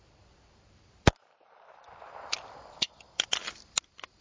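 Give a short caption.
Walther CCP 9mm compact pistol firing.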